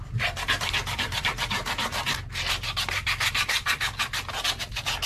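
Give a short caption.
Wooden hand-plane tote being hand-sanded with 120-grit sandpaper to strip its old lacquer: quick, rhythmic scratchy back-and-forth strokes.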